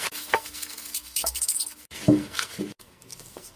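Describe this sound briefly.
Small plastic and metal parts of a dismantled electric drill being handled and wiped by hand: scattered clicks, taps and light clatter.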